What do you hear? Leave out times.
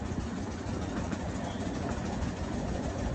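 A 12-inch-gauge miniature steam train running through woodland, with a steady rumble and clicking from the carriage wheels on the track.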